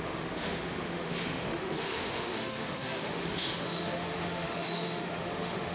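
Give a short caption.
Cabin noise of a Scania K230UB bus under way: the rear-mounted Scania DC9 diesel engine's steady drone under road and tyre noise, with interior panels clicking and rattling.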